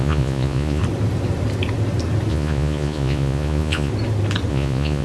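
Close-up chewing of a mouthful of Xxtra Hot Cheetos taco bowl, with scattered small wet mouth clicks over a steady low hum.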